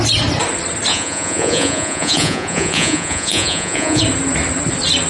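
House sparrows chirping repeatedly in short, sharp notes, with three sharp clicks around the middle and a thin steady high tone from under half a second in.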